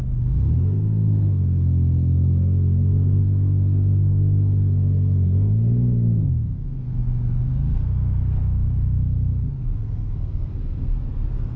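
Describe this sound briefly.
Toyota Tacoma pickup's engine, heard inside the cab, repeatedly revving up and dropping back as the truck is driven sliding on snow, with steadier stretches between the revs.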